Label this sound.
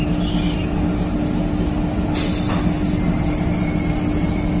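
ambient rumble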